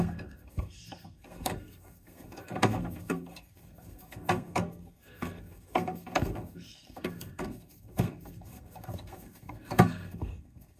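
Hand screwdriver driving a motherboard mounting screw into a PC case: a string of short clicks and scrapes, roughly one a second, as the screwdriver is turned in short twists. The loudest comes near the end.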